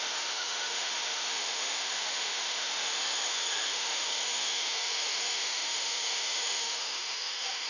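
Electric drill running steadily, spinning a length of 16 gauge galvanized steel wire that is being drawn through a snug hole in a wooden block to straighten it. The motor's whine dips and comes back up near the end.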